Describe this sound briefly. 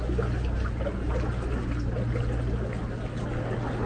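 Small waves lapping and trickling against a rough limestone rock at the waterline, with many small crackles and ticks, over a steady low hum from motorboats.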